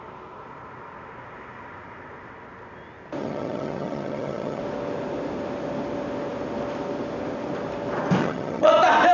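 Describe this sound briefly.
Steady background rumble and hiss with a few low held hums, fading slowly.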